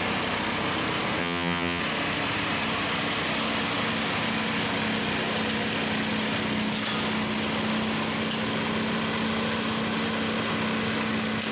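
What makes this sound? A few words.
flail mower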